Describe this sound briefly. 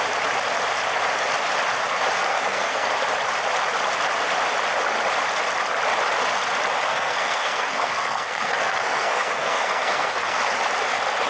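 Slurry gushing steadily from a dredge discharge pipe.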